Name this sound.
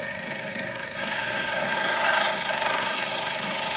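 scroll saw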